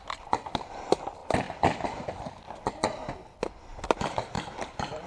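Irregular string of sharp pops and knocks, two or three a second: paintball markers firing during play.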